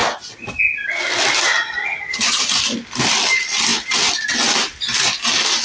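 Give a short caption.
Newspaper sheets rustling and crinkling as they are handled and folded.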